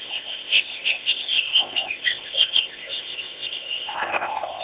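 Wild birds chattering and calling at an African waterhole, with one louder, pulsed, fowl-like call about four seconds in.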